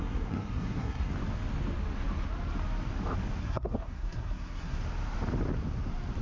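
Heavy wind buffeting the microphone of a motorcycle at speed, a steady rushing roar strongest in the low end, with a brief drop in the hiss about three and a half seconds in.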